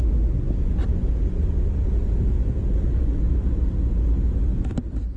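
Ducati Scrambler's air-cooled L-twin idling through a newly fitted Delkevic slip-on exhaust, a steady deep rumble. A few light clicks near the end.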